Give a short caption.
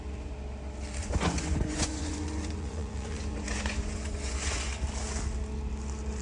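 Diesel engines of a Cat 308 mini excavator and a Cat 299 tracked skid steer running steadily.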